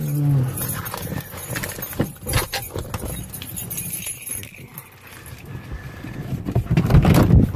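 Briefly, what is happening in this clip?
Keys jingling with a run of clicks and knocks while someone gets out of a car.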